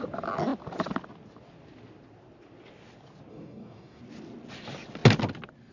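Rustling handling noise at first, then one sharp, loud thunk a little after four and a half seconds in.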